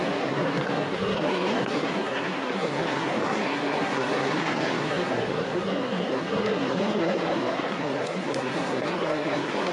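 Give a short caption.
Sea surf washing against a rocky shore.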